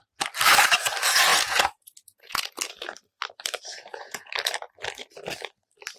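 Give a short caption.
Candy wrappers being torn open and crinkled, in irregular bursts of rustling and crackling with sharp clicks and short pauses between.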